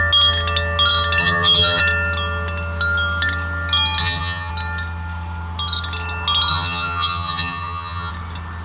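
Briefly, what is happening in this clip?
Koshi chimes tinkling in irregular clusters of bright ringing notes, their clapper clicking against the tuned rods. Under them the deep hum of a tam-tam gong slowly fades.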